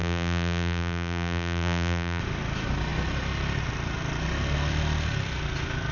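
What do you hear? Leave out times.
Street ambience: a steady low rumble of passing traffic.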